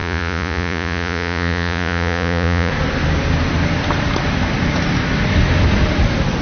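A tennis racket strikes the ball on a serve: a single sharp pop about halfway through. Under it runs a steady low rumble with a faint hum slowly rising in pitch.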